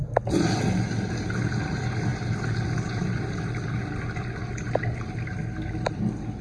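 A 2010s American Standard Maybrook 1.0 gpf urinal flushing through its manual chrome flushometer valve. A click as the valve is tripped about half a second in, then a steady rush of water washing down the bowl.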